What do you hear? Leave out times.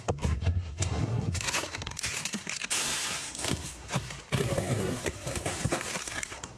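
Close-up handling of plastic-wrapped packs of wet wipes and tissues, crinkling and rustling in irregular bursts with many small clicks and knocks as they are unpacked and set down.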